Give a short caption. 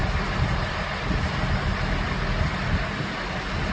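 Heavy construction machinery running, a steady low rumble with irregular swells, with wind buffeting the microphone.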